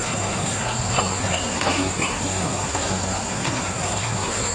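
Riverside ambience: insects droning steadily at a high pitch, with short high chirps scattered through and a low background rumble.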